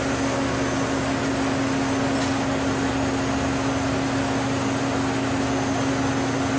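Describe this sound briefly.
Hurco BMC-20 CNC vertical machining center running through its program cycle with the spindle turning: a steady machine hum with a strong, even low tone.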